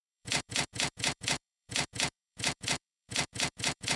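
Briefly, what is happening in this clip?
Mechanical typewriter keys struck one at a time in short runs, about fifteen strokes in all.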